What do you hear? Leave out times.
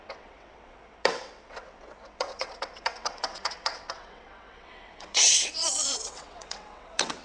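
Hard plastic toy figures knocking and clicking against each other and the tabletop as they are handled: scattered sharp clicks.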